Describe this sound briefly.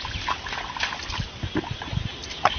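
Hands and bare feet squelching and splashing in shallow mud and water.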